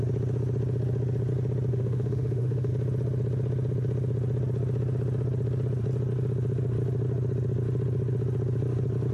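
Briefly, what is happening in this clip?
Grasstrack dirt-bike engine running at a steady idle.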